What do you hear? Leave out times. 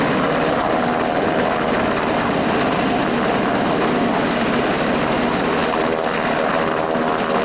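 Sikorsky UH-60A Black Hawk helicopter hovering close by, its main and tail rotors and twin turboshaft engines running loud and steady.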